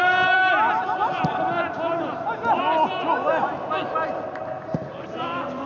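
Men's voices shouting across a football pitch with no crowd noise: one long high-pitched call at the start, then shorter shouts that grow fainter.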